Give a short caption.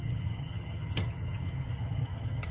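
A metal ladle stirring chicken soup in a stainless steel pot, knocking against the pot in a few sharp clicks, over a steady low hum.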